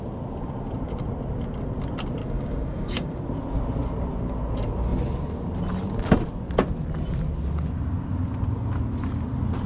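Steady low outdoor rumble with a few scattered sharp clicks; the two loudest come about six seconds in, half a second apart, from handling the van's rear door and its lock hardware.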